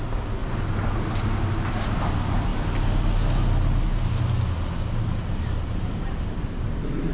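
City street traffic: a motor vehicle's engine making a steady low rumble, swelling about two and a half seconds in as it passes.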